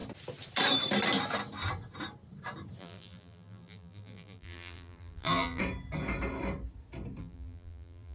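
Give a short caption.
Stainless steel exhaust tubes being handled and fitted into a metal manifold jig: metal rubbing and light clinks and knocks.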